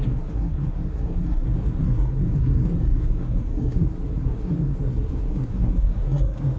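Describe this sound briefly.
Toyota Rush running along a rough unlit road, heard inside the cabin as a steady low engine and tyre rumble.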